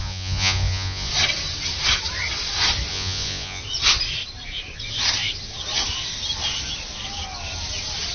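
Ripe rice stalks being cut at the base by hand with a sickle: a crisp, rasping crunch roughly once a second, with the rustle of dry straw.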